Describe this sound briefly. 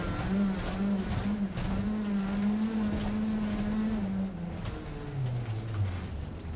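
Folkrace car's engine, heard from inside its stripped bare-metal cabin, revving up and down through gear changes and corners.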